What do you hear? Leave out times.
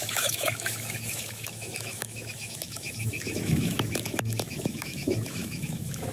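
Shallow floodwater splashing and trickling, with scattered small splashes and knocks.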